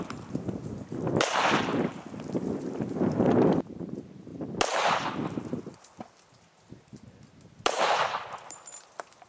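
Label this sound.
pistol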